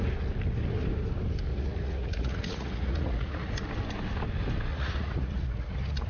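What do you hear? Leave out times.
Riding noise from a Trek Slash 7 full-suspension mountain bike rolling down a dirt trail: a steady low rumble of wind and tyre noise on the camera microphone, with frequent clicks and rattles as the bike goes over bumps.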